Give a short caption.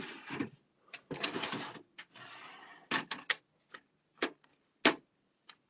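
Hands handling a pen on a table.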